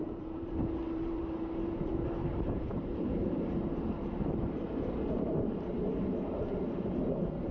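HeyBike CityRun electric bike ridden at about 18 mph on its highest pedal-assist level: wind rushing over the microphone, with a steady motor hum that wavers in pitch in the second half.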